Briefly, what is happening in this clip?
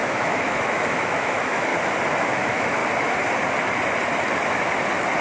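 Floodwater flowing steadily over a submerged road, an even, unbroken sound of moving water.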